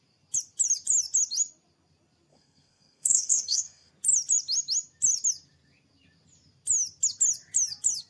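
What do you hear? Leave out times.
White-eye (pleci) singing.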